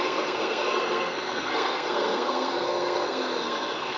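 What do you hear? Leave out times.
Electric motors and hydraulic pump of a radio-controlled Liebherr LTM 1055 mobile crane model whining as the boom is raised and the superstructure slews, the pitch rising and falling several times as the motors speed up and slow, over a steady hum.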